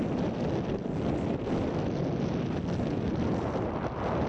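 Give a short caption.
Wind buffeting the microphone over water rushing along a sailboat's hull under way.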